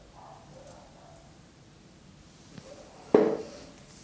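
A hand knocking down on a tabletop as cardboard pattern pieces are set in place: a faint click, then one sudden thump near the end that dies away quickly, over a quiet room.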